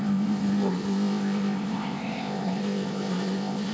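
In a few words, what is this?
truck engine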